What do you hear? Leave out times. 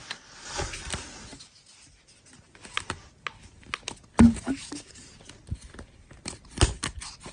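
Plastic air-pump toy ball blaster being handled, pumped and fired: scattered plastic clicks and rattles, short hisses of air, and four sharp knocks spread across the stretch.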